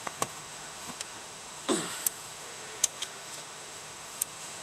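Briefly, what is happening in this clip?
Sharp metallic clicks and clinks at irregular intervals from a socket wrench on the crankshaft pulley bolt, as a 2.7L V6's crankshaft is turned over slowly by hand to check the new timing belt's alignment.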